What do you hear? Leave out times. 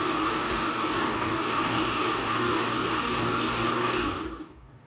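Electric countertop blender running steadily at speed, pureeing roasted chiles into red salsa.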